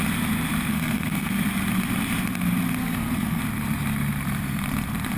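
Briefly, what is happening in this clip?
2013 Can-Am Maverick side-by-side's V-twin engine running at steady high revs while driving. Its pitch drops as the throttle eases off.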